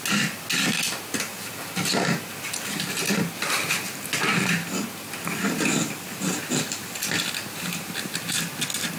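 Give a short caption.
Shetland sheepdog puppy chewing and pawing at a large rawhide bone, knocking and scraping it on a wooden plank floor.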